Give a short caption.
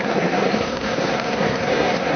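Stick (shielded metal arc) welding.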